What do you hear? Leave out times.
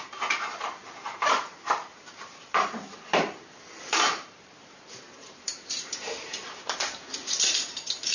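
Small clinks, knocks and scrapes of a metal measuring spoon against a glass bowl and kitchen scale.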